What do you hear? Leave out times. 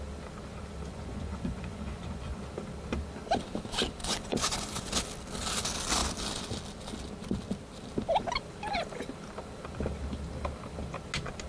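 Scattered sharp clicks and knocks of hand work on a car's tailgate fittings and trim.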